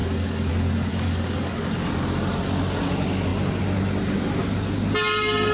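A motor vehicle's engine runs with a steady low hum, then a vehicle horn sounds once, a single flat tone lasting about a second, near the end.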